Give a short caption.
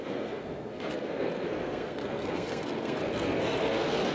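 Wind rushing over the microphone of a cyclocross rider's action camera as the bike bumps along a grass course, with many small rattling clicks from the bike and the camera mount.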